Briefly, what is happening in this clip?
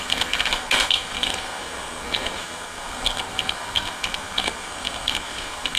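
Typing on a computer keyboard.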